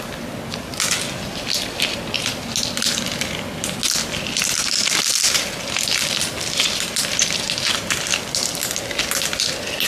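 Soft, sticky slime squished and kneaded between the fingers, giving a run of crackles and small pops as air is squeezed through it. The crackling is densest and loudest about four and a half seconds in.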